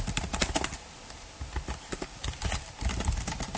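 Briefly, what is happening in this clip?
Computer keyboard typing.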